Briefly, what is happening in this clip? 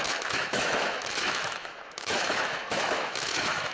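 Consumer firework shooting a rapid string of shots into the air, the bangs of launches and aerial bursts packed closely together. It starts a moment after a brief silence.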